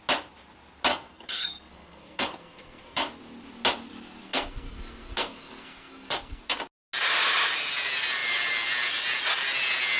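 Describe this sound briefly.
A hand hammer striking a red-hot steel bar on an anvil.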